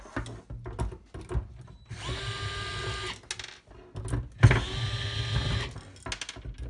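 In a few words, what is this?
electric screwdriver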